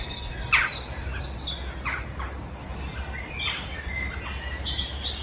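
Wild birds singing and calling, several short chirps and whistles, with one loud, sharp call dropping in pitch about a second in. A faint low rumble runs underneath.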